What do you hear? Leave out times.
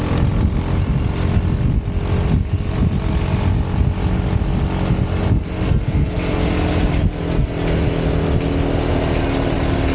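Motorcycle engine running under way, its pitch rising and falling with the throttle, over heavy wind noise on the microphone.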